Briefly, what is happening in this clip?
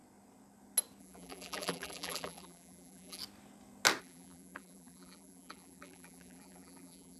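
Domestic sewing machine stitching in short runs.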